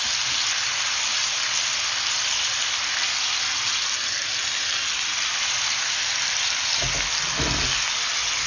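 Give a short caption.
Marinated pork chops sizzling steadily in a hot ridged grill pan.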